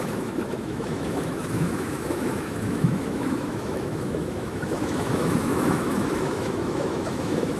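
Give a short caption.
Ocean surf: waves breaking and washing in.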